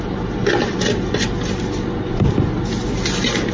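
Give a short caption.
Plastic spice shakers handled by gloved hands over a wooden cutting board.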